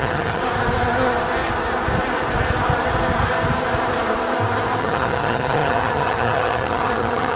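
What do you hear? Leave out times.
Honey bees buzzing at a hive entrance: a steady hum of many wings, several tones layered together.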